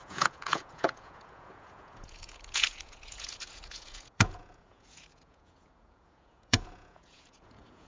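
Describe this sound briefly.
A kitchen knife cutting vegetables on a wooden tabletop.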